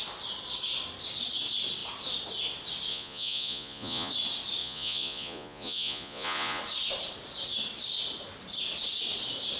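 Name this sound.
white stork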